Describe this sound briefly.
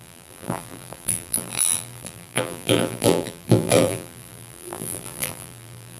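Steel socket wrench and bar clinking and knocking against the wheel nuts of a Massey Ferguson 35 tractor's front wheel as they are loosened: a string of sharp metallic clinks.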